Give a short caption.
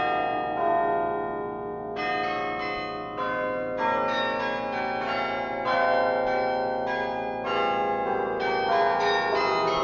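Carillon bells of the Laura Spelman Rockefeller Memorial Carillon played from the baton keyboard: a quick succession of struck bell notes that ring on and overlap.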